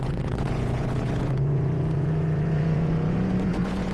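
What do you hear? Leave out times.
Ducati Panigale 959's V-twin engine heard from on board.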